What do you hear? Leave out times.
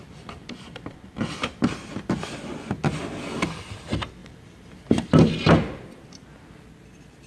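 Hand woodworking on a wooden canoe hull: scattered wooden knocks and clacks as a thin replacement plank is handled, held against the hull and laid down on it.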